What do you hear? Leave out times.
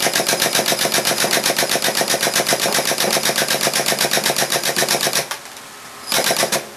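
Air-over-hydraulic shop press pump chattering in rapid, even pulses as the ram drives a keyway broach through a bead roller die blank.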